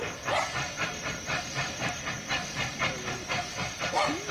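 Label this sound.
steam locomotive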